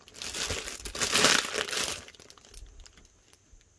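Clear plastic packaging bag crinkling as the squishy inside it is handled and squeezed. The crinkling is loudest in the first two seconds and dies down to a few faint crackles.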